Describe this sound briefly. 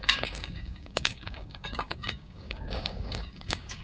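Campfire of burning-down wood crackling.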